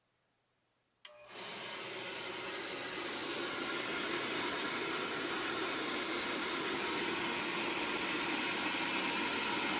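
A click a little under one and a half seconds in, then a Beckett oil burner's motor starts and quickly comes up to a steady airy hum with a strong hiss, its blower fan and fuel pump running before the flame has lit.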